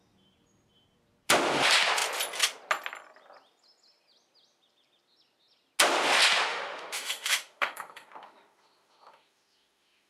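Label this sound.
rifle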